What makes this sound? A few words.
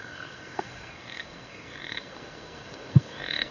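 frog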